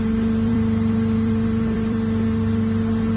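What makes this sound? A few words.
punch press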